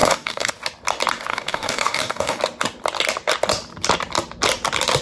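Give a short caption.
Crinkling and rustling of a plastic instant-ramen soup-powder sachet, opened and shaken out over a small dish.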